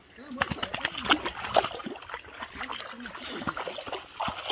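Hunting dogs baying and yelping in quick, uneven calls, mixed with water splashing. It starts about half a second in.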